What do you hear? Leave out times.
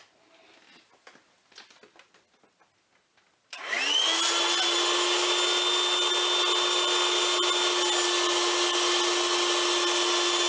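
A few faint clicks and rustles.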